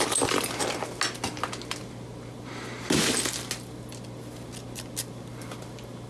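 Chert flakes clinking and scraping against each other as they are handled and brushed across a leather lap pad, a quick run of small glassy clicks, then one heavier, sharp knock of stone about three seconds in and a few faint clicks near the end.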